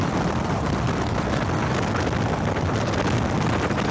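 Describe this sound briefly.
Loud wind buffeting the microphone at the open door of a moving passenger train, over the train's running noise.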